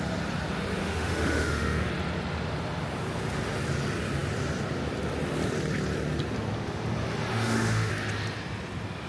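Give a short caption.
City street traffic: motorbike and car engines running.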